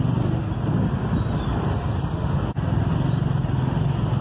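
Market ambience dominated by a steady low rumble like passing traffic, with a brief dropout about two and a half seconds in.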